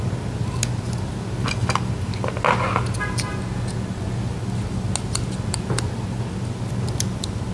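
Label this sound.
scissors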